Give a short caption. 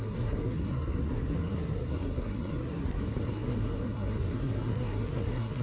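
Lada Granta's four-cylinder engine running steadily at about 3,500 rpm with its Jatco JF414E automatic in fourth (overdrive) gear, heard from inside the cabin. The driven front wheels are spinning freely off the ground on blocks, so the engine holds a constant, even note.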